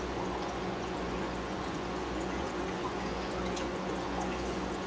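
Aquarium hang-on-back filter outflow pouring steadily into the tank water, a continuous trickling splash with a few faint drips.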